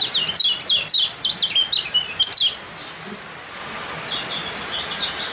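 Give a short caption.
Caged kecial kuning (yellow white-eye) calling.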